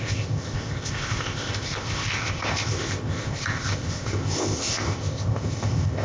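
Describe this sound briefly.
A sheet of paper being folded into a paper airplane by hand on a tabletop: rustling and sliding as it is handled, with occasional sharp snaps and taps as folds are creased down. A steady low hum runs underneath.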